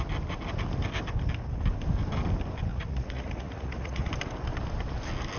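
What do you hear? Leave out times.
Wind buffeting the helmet camera's microphone as a fat-tyre bike rolls down a packed-snow trail, with a steady low rumble and scattered crunches and rattles from the tyres and bike.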